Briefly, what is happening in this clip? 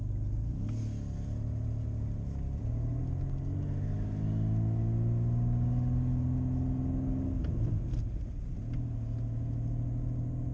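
1986 Pontiac Fiero GT's 2.8 L V6 running as the car is driven, heard from inside the cabin. Its pitch rises and falls a few times as the car speeds up and slows.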